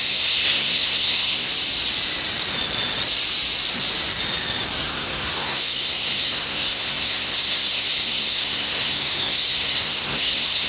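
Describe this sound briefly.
High-speed air-turbine dental handpiece with a tapered diamond bur, running with a steady high-pitched whine and hiss as it grinds down the buccal cusp of a model lower molar during a crown preparation.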